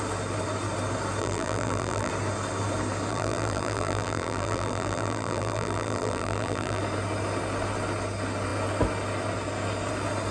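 Gas blow lamp burning with a small flame, a steady rushing noise as it heats a copper elbow joint for soft soldering, then it stops at the very end. A sharp click about nine seconds in, and a lighter one a little later.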